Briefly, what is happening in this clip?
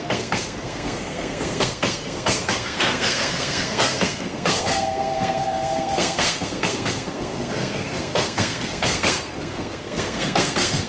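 Long container freight train passing at speed, its wagon wheels clattering over the rail joints in repeated knocks under a steady rumble.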